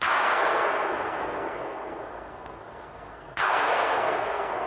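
Two distant gunshots about three and a half seconds apart, from boar hunters further along the valley. Each cracks suddenly and is followed by a long, fading echo rolling across the valley.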